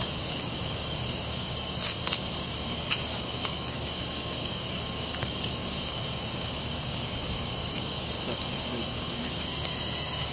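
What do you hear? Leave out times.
Night chorus of crickets: steady, high, shrill trilling with no break, with a few short clicks scattered through it.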